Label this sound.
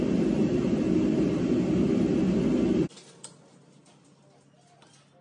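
machine noise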